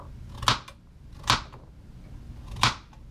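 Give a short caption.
Kitchen knife chopping carrots on a plastic cutting board.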